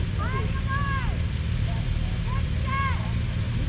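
Several motorcycles idling together at a start line, a steady low rumble, with a voice calling out twice over the engines.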